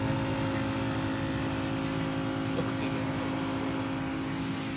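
The battery-powered electric pump of a Plamate 20L backpack sprayer running with a steady hum, pressurising the line for spraying.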